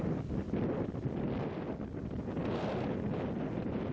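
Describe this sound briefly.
Strong wind buffeting the camera's microphone: loud wind noise that swells and dips in gusts.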